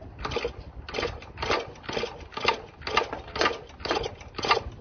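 A 1977 Yamaha GT80's small two-stroke single being kicked over again and again without firing. It makes a rhythmic mechanical clatter, about two strokes a second.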